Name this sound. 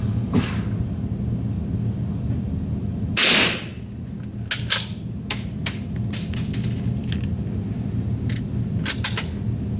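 rifle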